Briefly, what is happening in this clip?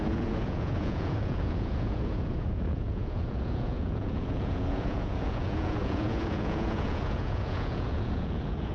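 Dirt bike engine running on a ride, its pitch rising and falling again and again as it speeds up and eases off. A steady low wind rumble on the microphone runs underneath.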